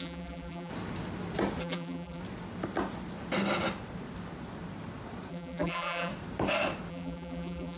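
Chef's knife on a plastic cutting board while red chilli is cut: two sharp knocks of the blade on the board, then three short rasping scrapes across the board, the loudest two together near the end.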